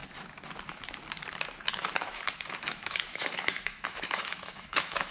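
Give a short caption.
Clear plastic packaging bag crinkling and rustling as a shifter gasket is handled in and out of it: a steady run of quick, irregular crackles, a few louder ones among them.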